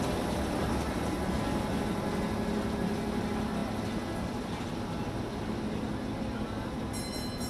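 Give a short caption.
Diesel train engine running with a steady hum and rumble, slowly fading as it moves off along the line.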